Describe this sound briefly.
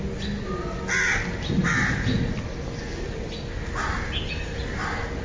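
Crows cawing: a handful of short, harsh calls spread through.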